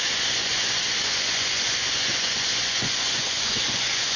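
Sliced Italian sausage frying in a nonstick skillet in its own fat, with no oil added: a steady sizzle as a spatula stirs the pieces.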